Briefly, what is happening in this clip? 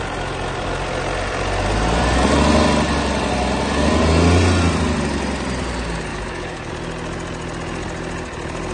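Cummins LTA10 inline-six turbodiesel engine running on its own, idling steadily.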